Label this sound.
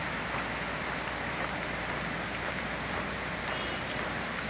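rain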